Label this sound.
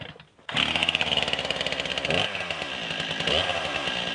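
chainsaw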